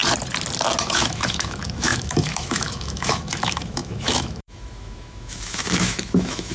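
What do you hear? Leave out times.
Hands pressing and squishing pink crunchy slime studded with small beads: a dense, irregular run of crackles, pops and squelches.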